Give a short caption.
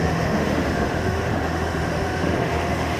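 Komatsu PC50MR-2 midi excavator's diesel engine idling steadily.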